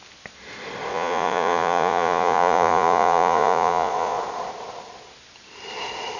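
Slow, deep breathing during a held seated forward bend: one long breath swells and fades over about four seconds, and the next begins near the end.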